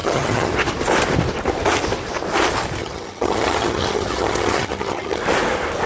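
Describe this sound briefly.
Footsteps in snow.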